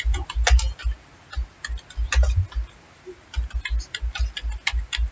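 Computer keyboard keys clicking as a short phrase is typed, in quick irregular runs of keystrokes with brief pauses between them.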